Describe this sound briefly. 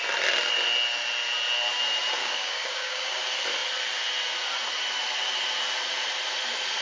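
Electric hand mixer running steadily with a high whine, its beaters churning a thick cheesecake filling in the bowl.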